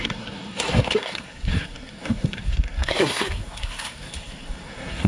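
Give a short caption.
A hooked fish splashing and thrashing at the surface as it is reeled toward the boat, in several short, irregular bursts over a low, uneven rumble.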